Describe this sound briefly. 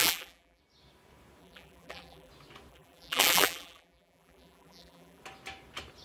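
DeWalt impact wrench hammering in five short bursts, breaking loose the differential bearing cap bolts on a Dana 44 M210 front axle.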